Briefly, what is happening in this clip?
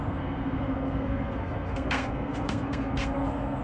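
Tennis balls struck by rackets in a rally on a clay court.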